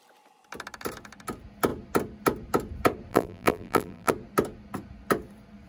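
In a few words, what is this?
hammer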